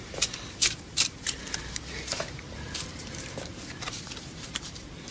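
Magic: The Gathering cards being stacked together and shuffled by hand: a faint run of irregular light card clicks and snaps, busiest in the first half.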